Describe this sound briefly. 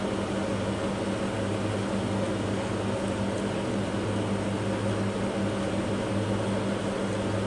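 Steady low machine hum, with a faint whirring noise above it.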